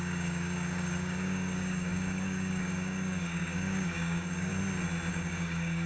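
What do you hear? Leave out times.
Home-built quadcopter's electric motors and propellers buzzing steadily in flight, close to the microphone.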